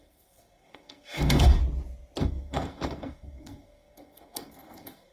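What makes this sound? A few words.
thump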